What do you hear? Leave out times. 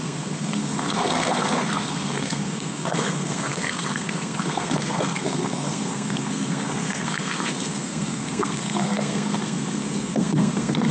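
Kayak paddling, with soft swishing paddle strokes.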